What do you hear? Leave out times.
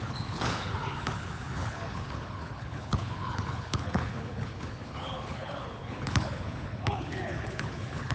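Basketball bouncing on a hardwood gym court: single sharp bounces at irregular intervals, a few of them louder, over a steady low hum.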